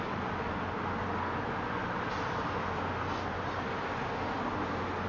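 Steady city traffic noise, an even wash of sound with a low steady hum beneath it.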